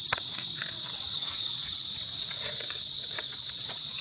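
Steady high-pitched chorus of crickets, with a few light clicks and taps scattered through it, the sharpest one just after the start.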